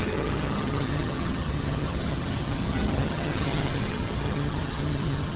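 Car driving on a wet road in the rain, picked up by a camera mounted on its hood: a steady hiss of tyres, rain and wind over a low engine rumble.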